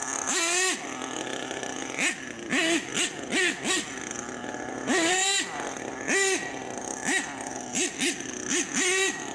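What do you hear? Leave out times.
Small nitro engine of an HPI Savage X 4.6 RC monster truck, revved in quick repeated bursts. Its high, buzzing pitch shoots up and falls back many times as the truck is driven, with a few longer pulls in between.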